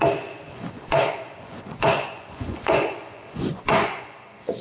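Five evenly spaced blows of a lead hammer on the steel spindle quill of a lathe tailstock, a little under a second apart, each a sharp knock with a short metallic ring. The blows are meant to drive the stuck quill back into the tailstock.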